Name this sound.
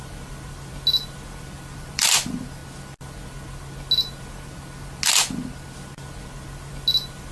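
camera shutter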